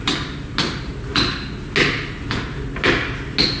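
Feet tapping down on a gym floor in a crab-position switch-hips drill: a steady run of light thuds, about two a second.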